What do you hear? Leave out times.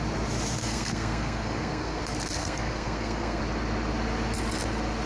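Stick (covered-electrode) welding arc on thin sheet steel over rectangular tubing, crackling and sizzling steadily with irregular sharp pops.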